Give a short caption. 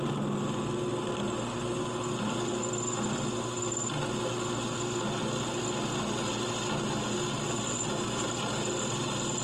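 Drill press running steadily while a quarter-inch tap-drill bit cuts into soft aluminum.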